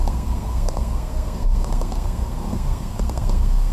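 Computer mouse clicking in quick little groups of three or four clicks, about four groups, over a faint low hum.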